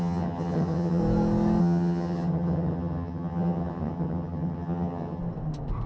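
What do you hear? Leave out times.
Rally car engine heard from inside the cabin at stage pace, revving up and dropping back again and again through gear changes and braking, over tyre and road noise. A few sharp knocks come through late on.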